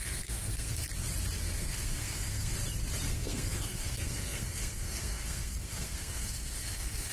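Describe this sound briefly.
Large snake tablet firework burning with a steady soft fizzing hiss and a few sharper crackles as it swells into its ash snake.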